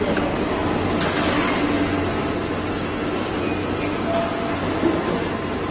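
Steady machinery noise of a car-body assembly line, with a low hum running under it.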